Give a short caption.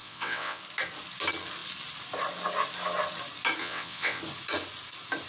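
Sliced onions sizzling in oil in a non-stick pot, being lightly browned, while a spoon stirs them with repeated irregular scraping strokes against the pot.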